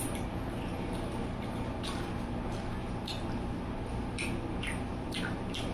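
Close-up eating sounds: a person chewing with the mouth, making several short sharp clicks and smacks spread over a few seconds, over a steady low background hum.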